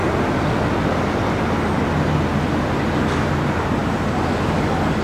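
Narrowboat's diesel engine running steadily at low revs: a low drone under a constant rushing noise.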